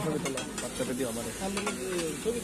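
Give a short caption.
Chopped onions and herbs sizzling on a hot flat griddle as two metal spatulas stir and scrape them, with sharp clicks of the spatulas against the griddle several times.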